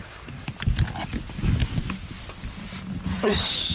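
A pet cat makes a short vocal sound near the end, over rustling and soft low thumps from the cat moving about and being handled close to the microphone.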